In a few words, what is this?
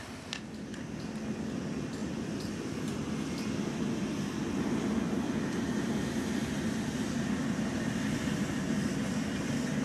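furnace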